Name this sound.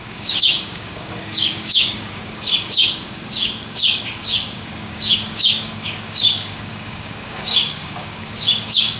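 bird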